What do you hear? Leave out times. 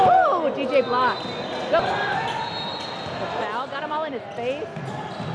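Basketball dribbled on a hardwood court, with sneakers squeaking in many short rising and falling squeals and background voices from players and onlookers.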